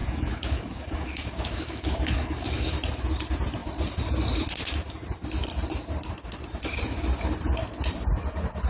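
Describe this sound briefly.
Wood fire burning in a sheet-metal rocket stove, crackling with irregular sharp snaps and pops over a steady low rumble.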